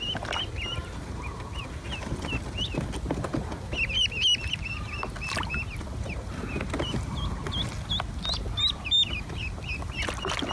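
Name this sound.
duckling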